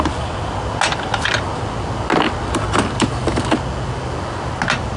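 Scattered sharp metal clicks and clacks from hand tools and wheel hardware being handled while a car's front wheel is refitted, about half a dozen at irregular intervals.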